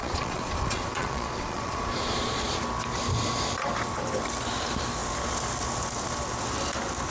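Tri-tips sizzling on a hot charcoal grill, with scattered sharp clicks and taps of metal tongs against the steel rack and grate, the loudest about three and a half seconds in.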